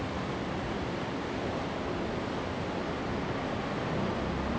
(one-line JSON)
{"title": "龜灣鼻, Lüdao Township - Next to the coast", "date": "2014-10-31 10:19:00", "description": "Next to the coast, sound of the waves, Traffic Sound\nZoom H2n MS +XY", "latitude": "22.64", "longitude": "121.49", "altitude": "11", "timezone": "Asia/Taipei"}